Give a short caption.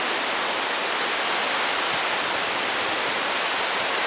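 Waterfall crashing down onto rocks and into a pool below: a steady, even rush of falling water that does not change.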